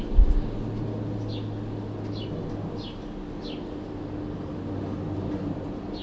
Ramallah - friday afternoon outside 1
first go! recorded on zoom H1
22 May, 15:39